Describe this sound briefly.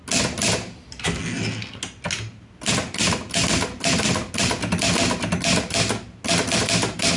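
Litton Royal 203 manual portable typewriter being typed on in quick runs of key strikes.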